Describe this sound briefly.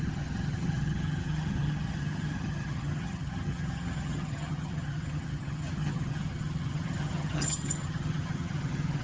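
Motorcycle engine running steadily on the move, with low road rumble.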